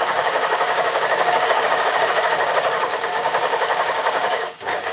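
Overlocker (serger) running at a fast, even speed as it stitches and trims a fabric edge, then stopping abruptly near the end with a brief restart.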